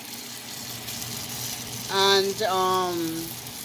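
Steady hiss with a low hum, under a woman's voice saying a drawn-out "and" about two seconds in.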